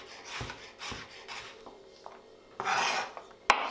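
Chef's knife slicing a carrot into thin julienne sticks on a plastic cutting board, a cut about every half second. A longer, louder rasping stroke about three seconds in, then a sharp knock of the blade on the board, the loudest sound here.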